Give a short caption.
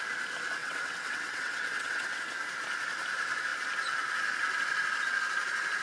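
OO-gauge model train running round a curved track: a steady high whine from the locomotive and wheels.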